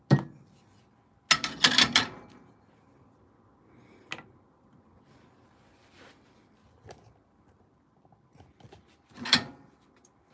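Espresso gear being handled on the counter: a cluster of sharp metal knocks and clatter about two seconds in, then scattered clicks and a short clunk near the end.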